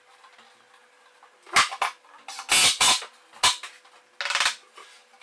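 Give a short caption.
Workshop handling noise from assembling MDF shelving: scattered sharp knocks and clatters of boards and tools, with light metallic clinks, over a faint steady hum.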